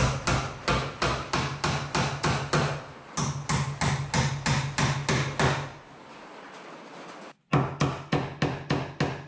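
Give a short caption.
Hammer driving the nails of blue plastic electrical boxes into wooden wall studs.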